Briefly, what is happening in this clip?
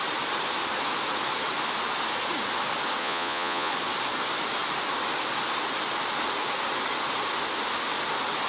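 Steady outdoor background noise: an even hiss with no separate events.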